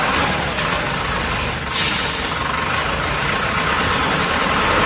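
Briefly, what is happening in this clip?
SZM 932B wheel loader's diesel engine running under load, its pitch rising and falling with the revs, with a few sharp clicks.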